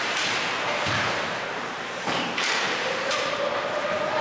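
Bantam ice hockey play: several sharp knocks of sticks and puck against the ice and boards over steady rink noise. A long held call starts about three seconds in.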